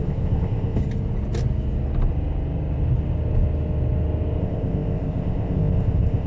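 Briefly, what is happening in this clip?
Inside a moving car: steady engine and road rumble.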